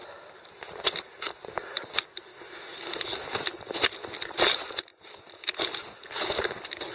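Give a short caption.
A climber's footsteps.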